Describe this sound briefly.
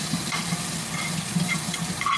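Hot water running steadily from a kitchen tap into the sink, left on so the poured-off chorizo fat won't clog the drain.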